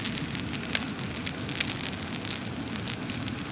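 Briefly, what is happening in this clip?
A wood fire burning: a steady low rumble of flames with many scattered sharp crackles and pops.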